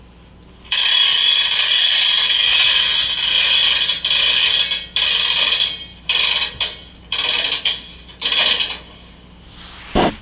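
Ratcheting, scraping mechanical noise: one long burst of about four seconds, then four or five short bursts, and a single sharp click near the end.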